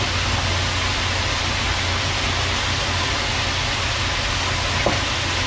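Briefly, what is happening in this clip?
Shrimp sizzling in a frying pan: a steady hiss.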